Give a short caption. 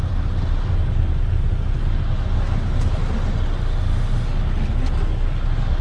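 Truck's diesel engine running steadily at low revs, a deep rumble heard from inside the cab as the truck manoeuvres slowly.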